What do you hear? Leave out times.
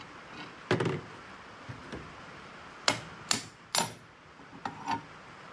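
Steel pins, bolts and nuts from a hydraulic excavator thumb being pulled out and set down on a worktable.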